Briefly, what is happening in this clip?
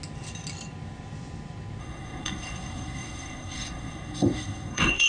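Porcelain mortar and pestle and ceramic bowls handled on a bench.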